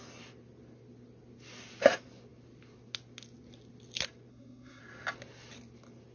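Clear adhesive tape crackling and clicking as it is handled and peeled off a freshly polished fingernail: one sharp loud crackle about one and a half seconds in, then several smaller clicks and crinkles.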